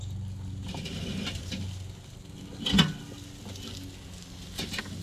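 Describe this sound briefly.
Stainless-steel drumstick rack being lifted and shifted over a kettle grill's charcoal grate.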